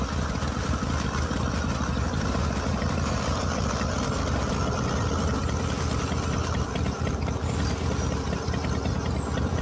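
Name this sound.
diesel engine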